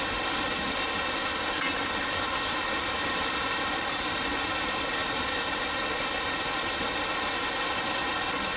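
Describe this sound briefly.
A steady hiss with a few faint knocks.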